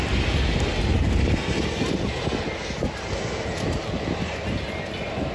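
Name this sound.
wind noise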